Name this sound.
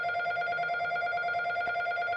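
departure bell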